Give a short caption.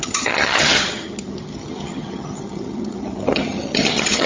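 Small metallic clinks, a short ringing ping and scraping as bare copper wire and side-cutting pliers are handled, the wire being snipped and bent into a ring.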